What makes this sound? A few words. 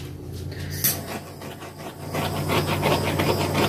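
torch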